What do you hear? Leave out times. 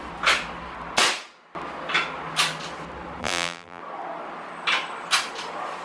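Weihrauch HW95 break-barrel spring-piston air rifle in 5.5 mm (.22) firing a string of shots: sharp cracks.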